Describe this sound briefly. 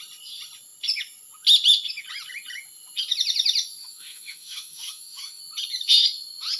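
Asian paradise flycatcher calls, the lure sound used to draw the bird in.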